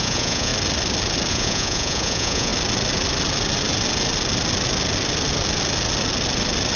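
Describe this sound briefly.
Steady faint hiss, like recording noise or static, with a few faint high whines, unchanging throughout; no engine or road sound stands out.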